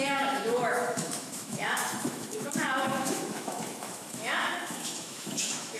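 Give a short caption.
Hoofbeats of a pony cantering on the soft dirt footing of an indoor arena, with indistinct voices speaking at intervals over them.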